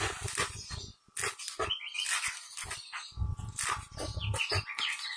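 Kitchen knife slicing red chilies on a wooden cutting board: irregular sharp taps of the blade hitting the board, with some low handling thuds. Short bird chirps come in around the middle.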